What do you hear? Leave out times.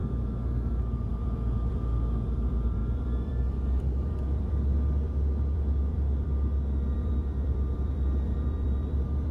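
Cabin noise of a CRJ-700 in flight: a steady low rumble with the whine of its rear-mounted General Electric CF34 turbofans, several whining tones sliding gently up and down a few times as the engine speed changes.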